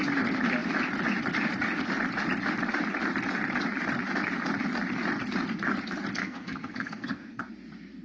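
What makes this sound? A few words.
applause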